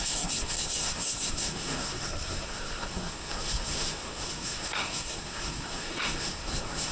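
Whiteboard eraser rubbing across a whiteboard in repeated wiping strokes. There is a heavy low thump at the very start and a couple of light clicks in the second half.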